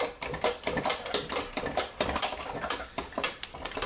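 Homemade centrifugal reciprocating air compressor, a bicycle frame rocking a modified air cylinder's PVC piston, working up and down in a steady rhythm of about two knocks a second, each with a brief high squeak.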